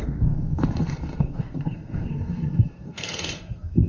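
Rustling and low thumps of gear against a body-mounted camera as an airsoft player shifts in a crouch, with a short rattling burst of airsoft rifle fire about three seconds in and a briefer one near the end.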